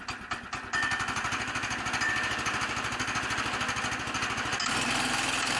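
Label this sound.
sawmill engine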